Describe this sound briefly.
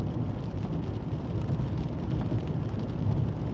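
Steady road noise inside a car driving on a wet motorway: tyres on wet asphalt and the car's running drone.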